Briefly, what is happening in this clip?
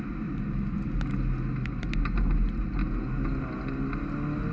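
Mazda MX-5 race car's four-cylinder engine heard from inside the cockpit at racing speed on a wet track, its note climbing and dropping in steps as the revs rise and the gears change, over a steady hiss.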